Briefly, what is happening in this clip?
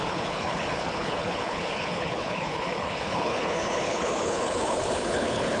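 Boeing 737's twin turbofan jet engines spooling up for the takeoff roll.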